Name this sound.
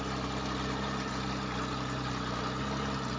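race car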